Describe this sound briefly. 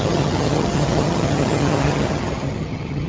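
Ocean surf breaking with wind rumbling on the microphone.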